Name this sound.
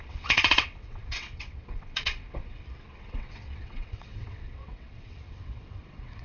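airsoft gun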